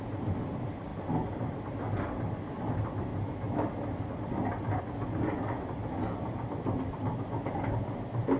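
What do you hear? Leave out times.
Station escalator running while being ridden upward: a steady low mechanical hum with light, irregular clicking and rattling from the moving steps.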